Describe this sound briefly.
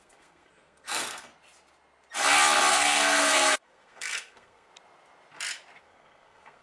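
Cordless electric ratchet driving a bolt through a steel wall bracket in short bursts.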